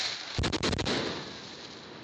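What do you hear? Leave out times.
Aerial firework shells bursting in a series of loud bangs.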